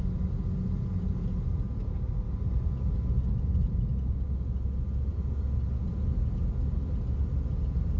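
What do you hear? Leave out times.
Inside the cabin of a moving 1951 Nash Statesman: its flathead six-cylinder engine and the road noise make a steady low rumble, with a few faint steady whining tones above it.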